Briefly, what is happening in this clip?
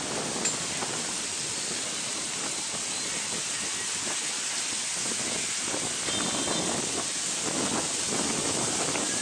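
Wind and sea surf.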